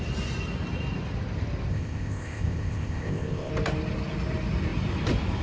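Steady rumble of engines and road traffic, with motorcycles passing. Two sharp clicks come about three and a half and five seconds in, and a short whoosh near the end.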